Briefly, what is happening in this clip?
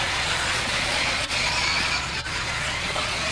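Several 1/10 scale electric 4WD RC buggies racing on a dirt track. It is a steady mix of high-pitched electric motor whine and tyre-on-dirt noise, with short whines rising and falling as the cars pass.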